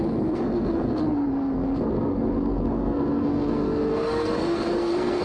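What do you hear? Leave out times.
BMW S54 straight-six race engine heard from inside the cockpit, running hard with its pitch climbing and stepping through gear changes.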